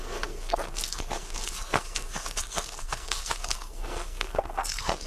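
Shaved ice being chewed close to the microphone: a fast, irregular run of crisp crunches.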